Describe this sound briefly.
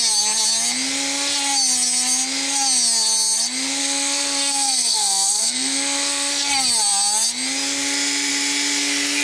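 Dremel rotary tool with a 3D-printed tungsten grinder attachment, running and grinding a 1/16-inch TIG tungsten electrode to a point: a steady motor whine with grinding hiss.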